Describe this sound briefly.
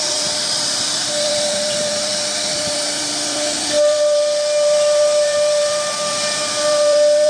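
CNC router spindle whining steadily as its bit carves a wooden door panel, with a hiss of wood being cut.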